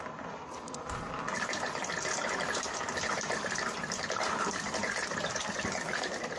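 Engine coolant draining from a car radiator and splashing into a metal drain pan. The steady stream grows stronger about one and a half seconds in.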